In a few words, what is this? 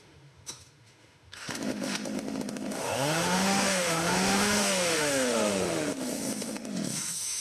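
brush cutter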